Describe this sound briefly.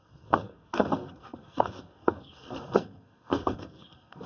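Drum of hot dirt and melted wax being rolled across wooden deck boards to mix it: a rumbling roll broken by irregular knocks as it bumps along.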